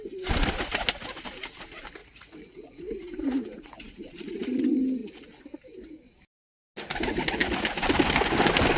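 Domestic pigeons cooing, low wavering coos one after another. After a short dropout about six and a half seconds in, the sound turns louder and busier, with cooing under a rustle of wings.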